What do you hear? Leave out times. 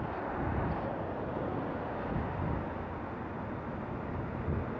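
Street traffic heard from a bicycle: a pickup truck's engine running close ahead, with a steady low hum while the bike is nearly stopped behind it, and some wind on the microphone.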